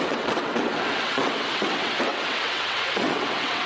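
Fireworks display: aerial shells bursting overhead in a rapid, irregular series of bangs, several a second, over a continuous crackle.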